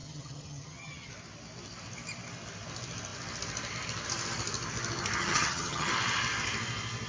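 Low steady hum of a distant motor, slowly growing louder, with a hiss swelling in over the last few seconds.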